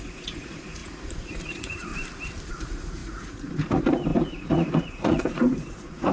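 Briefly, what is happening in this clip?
A bird calls in the background in quick runs of short, repeated chirps.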